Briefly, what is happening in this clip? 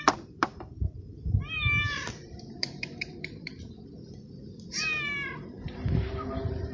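Young stray tabby cat meowing loudly and repeatedly, about six meows that each fall in pitch, with sharp clicks and knocks between them.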